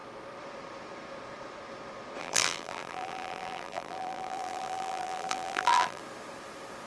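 Epson SCARA robot screwing a cap onto a bottle: a short hiss of air from the pneumatic three-jaw gripper about two and a half seconds in, then a steady motor whine for about three seconds as the spindle turns the cap down, ending in a second short hiss of air from the gripper. A steady background hiss runs underneath.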